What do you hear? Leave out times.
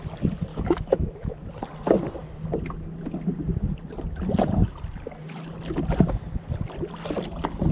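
Small waves lapping and splashing irregularly against the hull of a drifting jet ski, with wind rumbling on the microphone.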